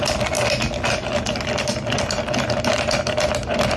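Ice cubes clinking against a tall glass as a long bar spoon stirs them round, a quick, irregular run of clinks. The glass holds only ice at this point: it is being chilled before the whisky is poured for a highball.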